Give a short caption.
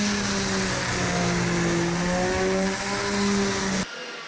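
Electric palm sander running against a fibreglass boat hull, keying the gel coat, with a dust extractor drawing through its hose; the motor's hum wavers up and down in pitch as the sander is pressed and moved.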